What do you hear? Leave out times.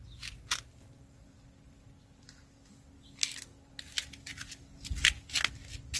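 Handling noise from a handheld camera being moved around a car's interior.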